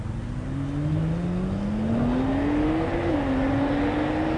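Nissan R35 GT-R's twin-turbo V6, tuned with aftermarket downpipes and turbos, accelerating hard with its pitch rising. The note drops once about three seconds in as it shifts up, then climbs again as the car comes closer.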